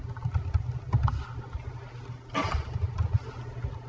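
Computer keyboard typing: scattered keystrokes with dull low thuds, over a steady low hum.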